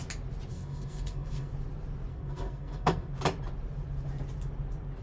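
Trading cards being handled in clear plastic sleeves and rigid top loaders: light plastic rustling and small ticks, with two sharper clicks about three seconds in. A steady low hum runs underneath.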